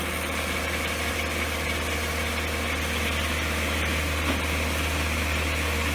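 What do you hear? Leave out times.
Turbosawmill Gladiator M12 swingblade sawmill running under a steady engine drone.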